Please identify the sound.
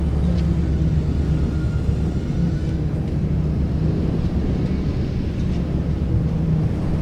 Soundscapes > Urban
AMBSea-Summer Condo Construction on the Beach, Waves, Seagulls, 730AM QCF Gulf Shores Alabama Zoom H3VR
Nearby Construction Site at the Beach. A large condo being built alongside the public beach in Gulf Shores, Alabama, 7:00 AM. Surf, waves, wind, construction